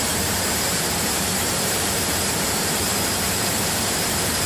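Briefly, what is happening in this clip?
Heavy engine running at a steady speed: a constant loud drone, with a low hum under an even hiss.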